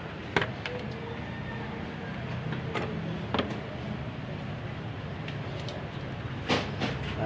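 Hand work with tools at the radiator and fan shroud of a car engine bay: scattered sharp clicks and knocks of metal and plastic parts, a second or more apart and coming closer together near the end, over a steady low hum.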